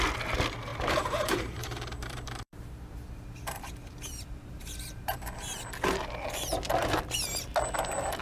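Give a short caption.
Traxxas Stampede 4x4 VXL radio-controlled truck crawling over rocks: its tyres scrabble and its chassis clatters and scrapes on the stone in irregular bursts.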